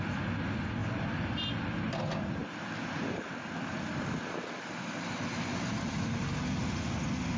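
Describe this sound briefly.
Heavy diesel engines of a Hitachi excavator and a dump truck running steadily while soil is loaded, with a few sharp metal clanks.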